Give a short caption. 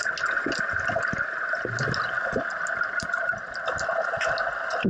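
Underwater sound of a scuba diver breathing through a regulator.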